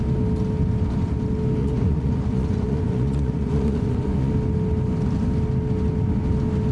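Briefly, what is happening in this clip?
Cabin noise inside an Airbus A350-900 taxiing: a steady low rumble of the engines at idle power and the air system, with a constant mid-pitched hum running through it.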